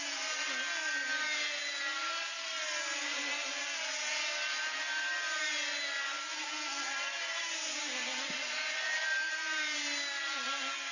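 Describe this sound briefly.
Several small diesel model aircraft engines on control-line combat planes running flat out together, a high buzzing whine.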